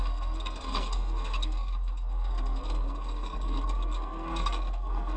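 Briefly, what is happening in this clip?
In-cabin sound of a folkrace car racing on a gravel track: the engine running hard with its pitch rising and falling through the corners, over a heavy low rumble, with rattles and scrapes from the bare cabin and the gravel.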